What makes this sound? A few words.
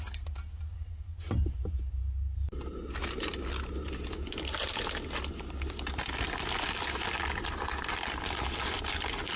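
water pouring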